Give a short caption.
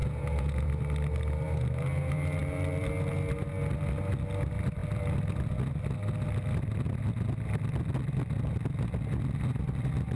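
Mercury 2.5 EFI V6 two-stroke racing outboard running hard, heard from the boat's cockpit over wind and water spray.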